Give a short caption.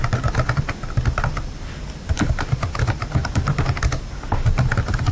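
Typing on a computer keyboard: quick runs of keystroke clicks, about three bursts separated by short pauses.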